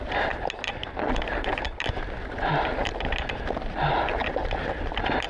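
Mountain bike clattering downhill over a loose gravel and stone trail: the frame and components rattle with many irregular sharp knocks, over a steady crunch of tyres on stones.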